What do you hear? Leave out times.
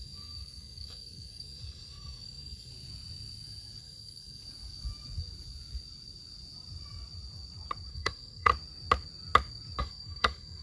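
Bamboo stakes being pounded into the ground with a hand-held piece of wood.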